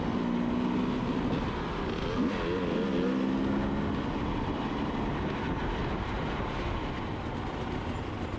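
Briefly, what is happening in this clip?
Enduro motorcycle engine heard from the rider's seat, its revs climbing and dropping back again and again as it pulls through the gears, over a steady rush of noise.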